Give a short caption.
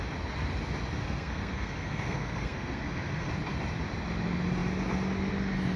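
Freight cars of a CN mixed freight rolling past, a steady rumble of steel wheels on rail.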